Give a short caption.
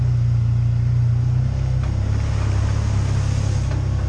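Side-by-side UTV engine running steadily while driving.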